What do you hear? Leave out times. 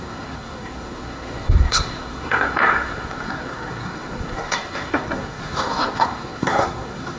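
Steel spoon scraping and clinking against a metal kadhai while stirring a crumbly flour, sesame and ghee mixture, in irregular strokes with a few louder clanks.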